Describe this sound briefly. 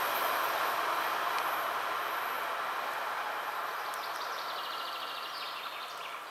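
DR1AC diesel multiple unit running away along the track, its engine and wheel noise fading steadily.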